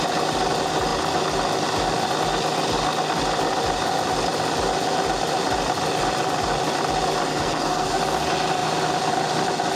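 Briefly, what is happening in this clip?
A motor-driven machine running steadily at constant speed, with an even whine that does not change.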